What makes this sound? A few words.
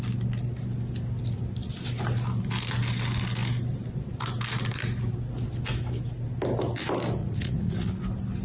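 cardboard and ribbon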